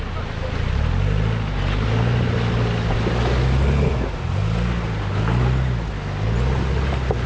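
Land Rover Defender 90's engine revving up and down in repeated surges under load as it crawls over rocks through a stream, with rushing water throughout.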